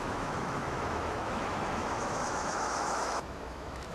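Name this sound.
tram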